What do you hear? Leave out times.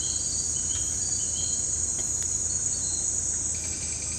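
Night insect chorus of crickets and katydids.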